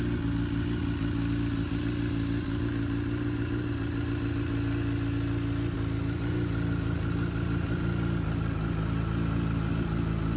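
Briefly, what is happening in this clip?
2005 Honda CBR1000RR Fireblade's inline-four engine idling steadily.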